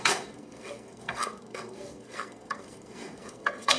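A spatula scraping and knocking against a pot as chicken and beans are stirred, in irregular strokes about once a second, the loudest knocks about a third of a second in and near the end.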